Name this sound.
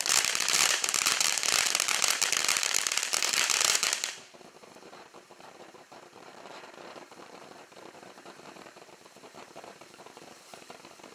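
firework fountain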